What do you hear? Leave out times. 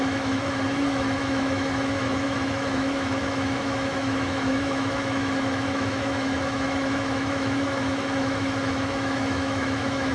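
Vitamix blender running as it purées watermelon into a drink.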